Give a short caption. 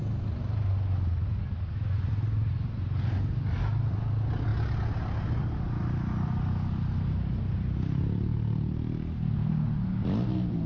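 Busy city street traffic heard from a moving bicycle: bus, car and motorcycle engines running close by, over a steady low rumble.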